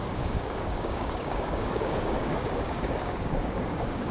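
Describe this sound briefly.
Small waves washing against jetty rocks, with wind buffeting the microphone: a steady rush of surf and wind noise.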